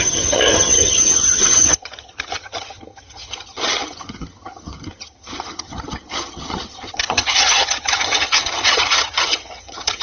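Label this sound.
animal eating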